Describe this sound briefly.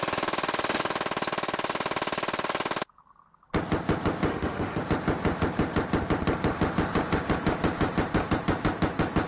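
Fully automatic Glock 17 9mm pistol firing incendiary rounds at a steel target in long bursts.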